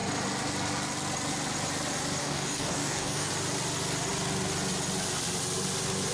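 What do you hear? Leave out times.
Craftsman riding lawn mower's engine running steadily as it mows through a thick layer of dry fallen leaves, chopping them up.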